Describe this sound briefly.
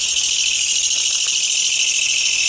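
Loud, continuous buzzing call of a large katydid, which the recordist takes for a kutsuwamushi (Mecopoda niponensis.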